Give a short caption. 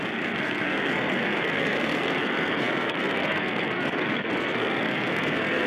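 Steady rushing of shallow river rapids, whitewater churning close around the wading angler.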